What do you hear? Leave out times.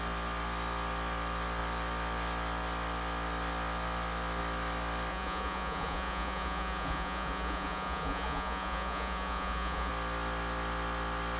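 Air compressor running steadily, a continuous mechanical hum with a fast even pulse underneath.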